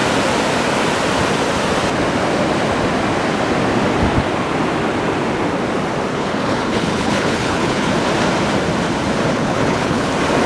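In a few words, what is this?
surf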